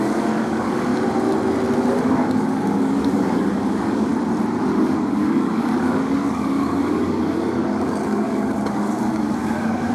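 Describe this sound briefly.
A pack of BriSCA F1 stock cars with V8 engines running hard around the oval. Several engines are heard at once, their pitch rising and falling as the cars accelerate and pass.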